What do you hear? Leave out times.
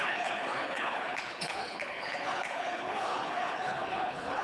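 A basketball dribbled and bouncing on a hardwood gym floor, with short squeaks of shoes on the court, over the chatter of a crowd in a large echoing gym.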